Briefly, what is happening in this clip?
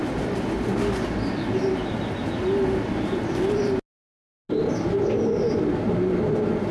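Many domestic buchón pouter pigeons in a loft cooing continuously, their overlapping low coos running on without a break.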